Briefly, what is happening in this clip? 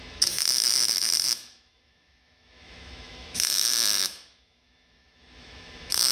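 MIG welder arc crackling and sizzling in about ten short bursts as tack welds are laid one after another around a steel patch plate in a truck frame.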